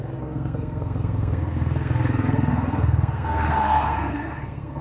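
A motor vehicle passing along the street, its engine growing louder to a peak about four seconds in, then fading.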